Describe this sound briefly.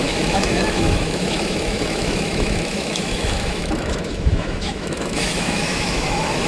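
Mountain bike rolling along a dirt forest trail: steady rumble of knobbly tyres on the ground with rattling from the bike's chain and frame and scattered clicks.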